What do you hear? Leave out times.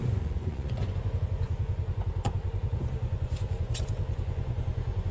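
Polaris RZR side-by-side's twin-cylinder engine, heard from inside the cab, revving up and down as it crawls up a rough, rutted hill.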